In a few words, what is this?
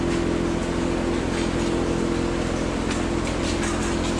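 hum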